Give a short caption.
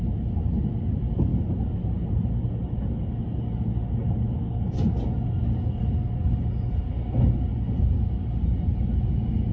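E353-series limited express electric train running at speed, heard from inside the passenger car: a steady low running noise with a few faint clicks.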